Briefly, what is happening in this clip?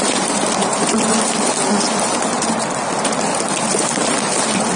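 Blueberry shrub leaves and dry grass stems rustling and crackling close by as they are brushed and handled.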